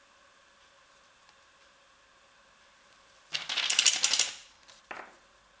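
A sheet of paper rustling and crackling as it is lifted off and handled, one loud burst lasting about a second, followed shortly by a brief second rustle.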